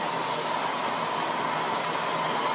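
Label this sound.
propane torch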